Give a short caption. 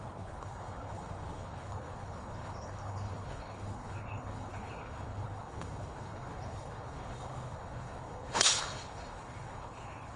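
A golf club striking a golf ball.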